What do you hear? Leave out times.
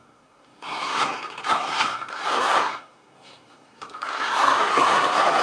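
Custom aluminium-and-brass gear drivetrain of a kinetic hyena sculpture running in spurts.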